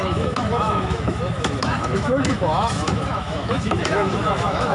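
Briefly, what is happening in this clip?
A knife and cleaver chopping cobia fillets into pieces on a wooden chopping block, with repeated short knocks of the blade into the wood. Steady chatter of voices runs underneath.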